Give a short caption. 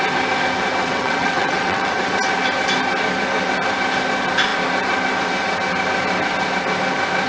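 Metal lathe running with a drill bit in its spindle-mounted drill chuck, drilling into a steel workpiece: a steady machine whine with several held tones.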